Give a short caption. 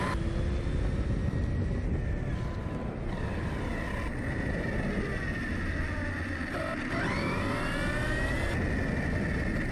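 Arrma Kraton 6S RC car's brushless electric motor and drivetrain whining, heard from a camera mounted on the car, over a rush of wind and tyre noise.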